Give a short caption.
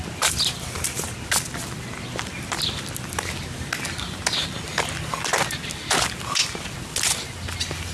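Footsteps on a concrete sidewalk, irregular short scuffs and taps.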